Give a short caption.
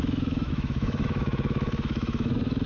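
KTM 450 single-cylinder four-stroke dirt bike engine running under way, its pitch rising and falling with the throttle.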